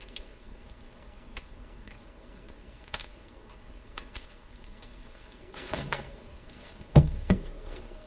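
Light, scattered clicks and ticks of jewelry pliers on wire as a wire loop is gripped and wrapped closed with a couple of turns, with one louder knock about seven seconds in.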